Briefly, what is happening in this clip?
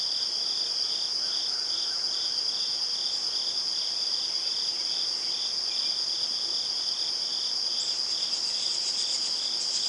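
Insects chorusing in the woods: a steady high-pitched trill with a lower, evenly pulsing chirp beneath it, unchanging throughout.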